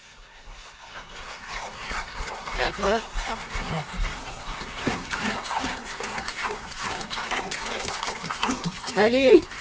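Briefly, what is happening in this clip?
A steel shovel scraping and scooping through chopped straw and dry soil in repeated uneven strokes, mixing the straw into the earth.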